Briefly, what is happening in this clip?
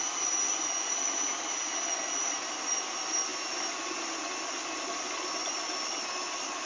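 KitchenAid stand mixer motor driving the Food Processor attachment, running steadily with a high whine as carrots are pushed through the fine grating disc. The whine wavers slightly in pitch as the feed changes.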